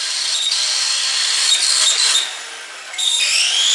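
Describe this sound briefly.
Tamiya TT-01 RC car's brushed Light-Tune electric motor and shaft drivetrain whining in repeated bursts of acceleration, each a rising whine.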